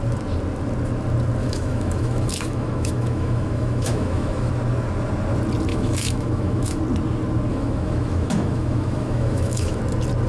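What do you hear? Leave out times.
Kitchen food-preparation sounds: scattered sharp clicks and cracks over a steady low hum.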